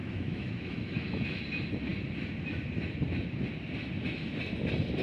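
Union Pacific freight cars rolling past, their steel wheels rumbling steadily on the rails, with a faint high-pitched ringing over the rumble.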